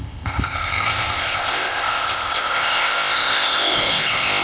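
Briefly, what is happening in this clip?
Electric power tool cutting into the Land Rover Discovery's roof panel.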